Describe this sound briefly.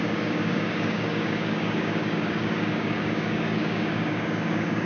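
Diesel engines of heavy construction machinery (excavators, a motor grader) running across a string of short clips that change abruptly.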